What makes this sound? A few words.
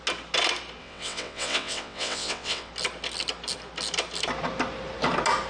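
brake adjuster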